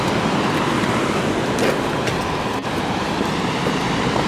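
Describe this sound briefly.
Vettisfossen waterfall: a steady rush of falling water, even and unbroken.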